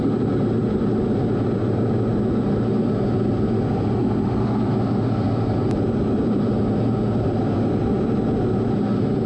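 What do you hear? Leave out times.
Diamond DA40 single-engine piston aircraft's engine and propeller running steadily at cruise power, heard inside the cabin as a constant drone.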